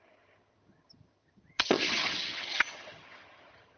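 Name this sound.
rifle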